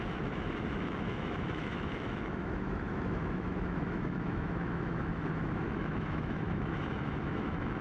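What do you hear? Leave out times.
Motorcycle engine heard from inside the helmet over steady wind noise, pulling up through the gears.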